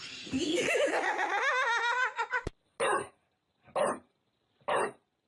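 A person laughing heartily for a couple of seconds, cut off sharply. Then an English bulldog barks at a framed picture of a bulldog, four short barks about a second apart.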